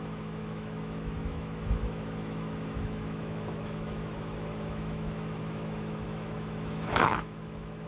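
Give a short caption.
Steady mechanical appliance hum made of several held tones.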